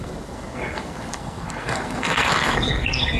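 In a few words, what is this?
footsteps, songbird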